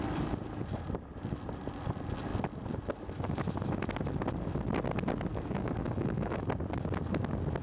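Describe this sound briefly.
Aprilia Pegaso 650 Strada's single-cylinder engine running under way on the road, with wind buffeting the microphone.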